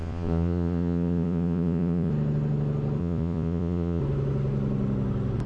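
An engine running loud and steady at a fixed pitch, cutting off sharply near the end.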